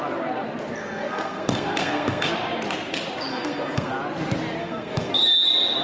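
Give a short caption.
Volleyball match in an echoing gym: the ball being struck and bouncing in sharp thuds amid players' calls and spectators' chatter.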